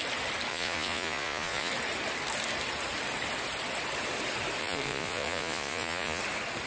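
Shallow creek water running steadily over stones.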